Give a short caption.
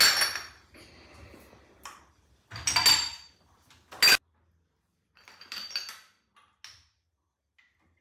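Glass jars, small containers and lids clinking and knocking together as they are lifted out of a dishwasher rack and set down, in scattered clusters.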